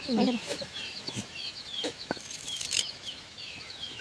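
Chickens: a hen clucks briefly at the start, and chicks peep in quick, repeated falling notes. A few faint clicks of a knife slicing starfruit come through as well.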